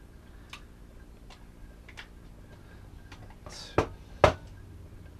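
Small clicks and taps of hands and a screwdriver working wires at the terminals of a plastic controller housing, with a brief scrape and then two sharp knocks, half a second apart, about three and a half seconds in.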